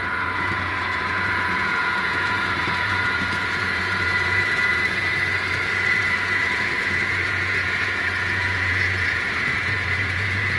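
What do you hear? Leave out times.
Model Union Pacific streamliner passenger train running past: a steady whir of wheels and motor with diesel engine sound from its onboard sound decoder. It grows louder as the train approaches and fades as it moves away.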